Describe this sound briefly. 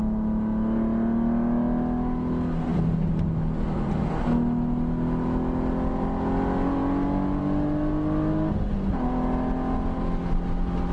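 2004 Nissan 350Z's 3.5-litre VQ35DE V6 with an HKS exhaust, heard from inside the cabin at full throttle on track.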